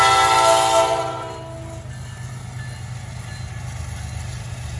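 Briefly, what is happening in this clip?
Air horn of a Wabtec ES30ACi diesel-electric locomotive sounding a short blast.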